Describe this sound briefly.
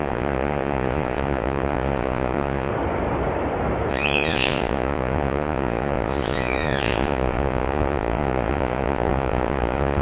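Waterfall rushing steadily while birds call over it.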